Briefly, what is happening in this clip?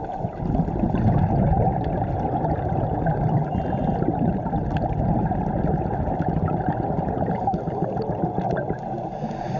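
Underwater sound of a diver's camera.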